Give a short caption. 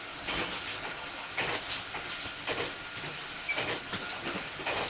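Nagano Electric Railway 1000 series Yukemuri express train running at speed, heard from its front observation seats.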